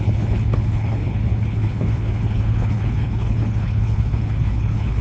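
1954 Kaiser Darrin's six-cylinder engine running steadily at low speed as the car pulls away: a steady low hum.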